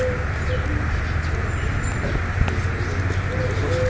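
A bird giving a few short, low calls near the start and again near the end, over a steady low hum.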